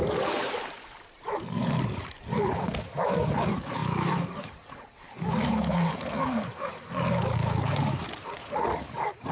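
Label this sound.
wild animal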